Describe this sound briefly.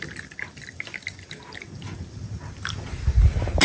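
Tea being poured from an aluminium kettle into small glass tea glasses on a metal tray.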